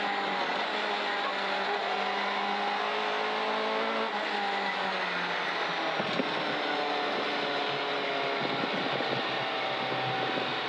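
2-litre Toyota Corolla Twincam rally car engine heard from inside the cabin, held at steady high revs, then easing off about halfway through, its pitch falling and settling lower under tyre and road noise.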